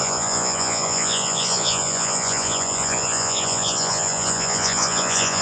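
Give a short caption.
Steady high-pitched chorus of insects.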